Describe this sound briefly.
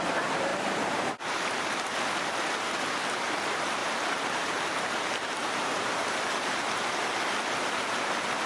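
Fast-flowing flash-flood water rushing across a street and parking lot, a steady loud wash of water noise.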